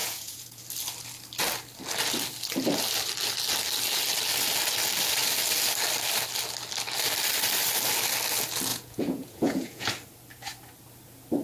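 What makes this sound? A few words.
plastic packaging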